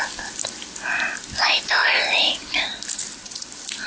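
A woman whispering softly and close to the microphone, in a few short phrases.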